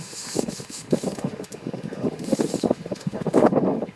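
Fishing reel ratcheting in rapid, dense clicks as line moves on a hooked mahi-mahi, with two short spells of higher hiss and the loudest clicking near the end.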